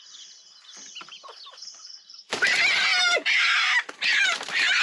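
A chicken squawking loudly in a run of harsh, falling calls that start about halfway in. These are the distress squawks of a chicken that has just been caught.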